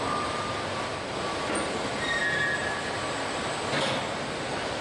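Car assembly-line machinery: a steady mechanical din with faint high whines, broken by two sharp metallic knocks, one a little under two seconds in and a louder one about four seconds in.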